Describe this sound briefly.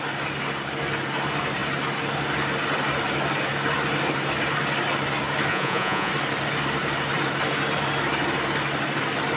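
Tractor-mounted borewell drilling rig's engine running at a steady drone, with water gushing and splashing out of the borehole around the drill pipe.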